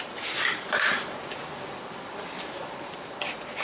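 A playing-card tuck box being opened and the deck slid out: a few short paper-on-card scrapes and taps about half a second to a second in, and another near the end.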